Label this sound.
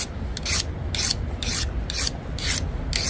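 knife sharpening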